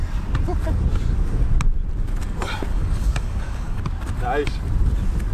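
Wind noise on the microphone with several sharp thuds of a football being kicked and volleyed between players, and brief snatches of men's voices.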